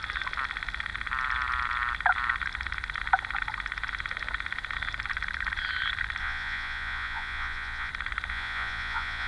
Utena, Lithuania, park river
underwater recordings in city's park
17 September 2015, 11:30